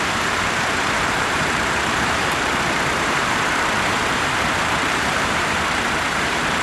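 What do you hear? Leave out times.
Steady road traffic noise.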